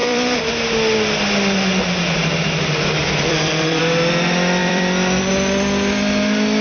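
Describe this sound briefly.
Race pickup truck's engine heard from inside the cockpit under full racing load. The pitch climbs as it accelerates, drops sharply at each gear change, and sags gradually as it slows for corners, over a wash of wind and road noise.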